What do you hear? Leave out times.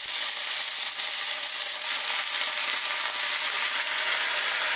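Rack of lamb and wild garlic sizzling steadily in a hot enamelled cast-iron casserole, with scattered crackling spits.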